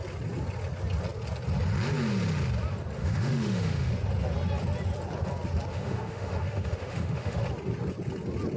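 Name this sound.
truck engine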